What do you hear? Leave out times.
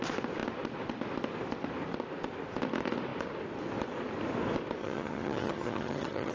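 Aerial fireworks going off.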